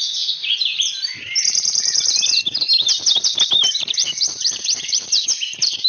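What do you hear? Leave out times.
Birds chirping and singing, several overlapping songs of short high chirps.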